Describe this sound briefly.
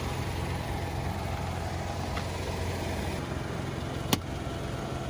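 A car engine running steadily as the car's tyre rolls over plastic toys and a camera tripod, crushing them. There are three spells of sharp cracking and snapping.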